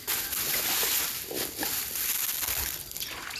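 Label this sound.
clothing rustle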